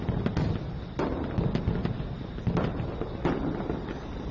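Fireworks going off: irregular sharp bangs over a steady low rumble.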